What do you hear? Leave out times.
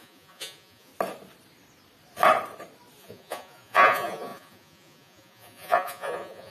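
Knife chopping okra pods on a wooden chopping board.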